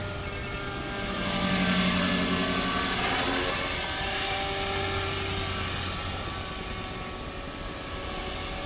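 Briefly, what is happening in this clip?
Radio-controlled model helicopter flying, its rotor blades and motor making a steady high whine.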